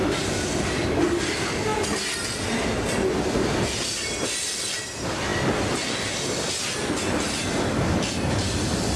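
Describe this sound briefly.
Freight cars of a passing train rolling by close at hand: steel wheels rumble steadily on the rails, with repeated clacks as the wheels cross rail joints.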